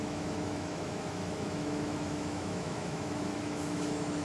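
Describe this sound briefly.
Inside an MTR M-Train car at a station stop.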